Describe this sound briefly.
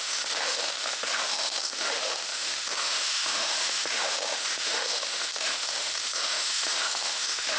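River clams in their shells stir-frying in a hot pan with ginger and chilies: a steady dense sizzle and crackle, with the shells clicking and scraping against each other and the pan as a wooden spatula turns them.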